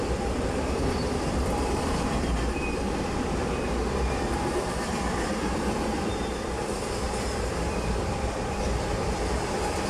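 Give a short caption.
Double-stack intermodal freight train's container well cars rolling past close by: a loud, steady rumble and clatter of steel wheels on the rails, with a faint steady tone running over it.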